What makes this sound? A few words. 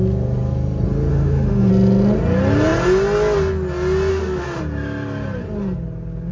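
car engine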